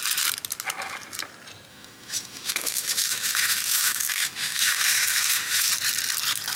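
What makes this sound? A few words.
plastic wrapper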